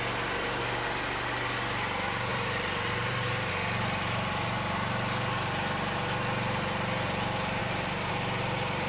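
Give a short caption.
Harbor Freight Predator 8750 inverter generator running steadily, a constant engine drone with a low hum.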